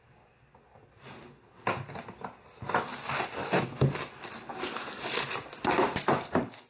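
Sticky tape and a cardboard toy box being pulled and torn open by hand: a run of crackling, rustling and tearing that starts about two seconds in and dies down near the end.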